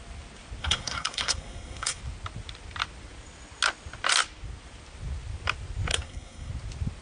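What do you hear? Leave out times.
Bolt-action hunting rifle being loaded with .300 Magnum cartridges: a string of sharp metallic clicks from the bolt and magazine, spaced irregularly.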